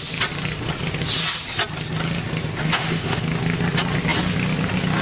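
Large antique vertical single-cylinder stationary gas engine, turned over by hand on its flywheel, running with sharp pops at uneven intervals over a steady low hum.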